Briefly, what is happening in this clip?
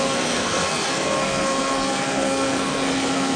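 Steady machinery drone from a huge container ship passing close by: a low hum with several overtones that swell and fade slightly over a constant rushing noise.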